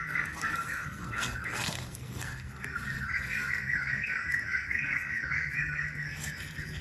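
A rapid, pulsing animal call repeating about eight times half a second in two long runs, broken off for about a second and a half in the middle. Under it, scattered soft scrapes and clicks of a knife digging into soil and dry leaf litter to lift out a mushroom.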